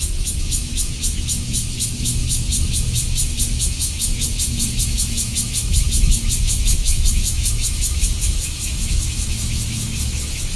Fugang, Yangmei City, Taoyuan County - Cicadas
In a disused factory, Cicadas., Train traveling through, Distant thunder hit, Sony PCM D50 + Soundman OKM II
Taoyuan County, Taiwan